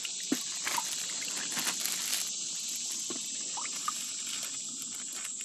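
Insects, crickets or similar, keeping up a steady high-pitched chorus. A few light clicks and rustles sound over it.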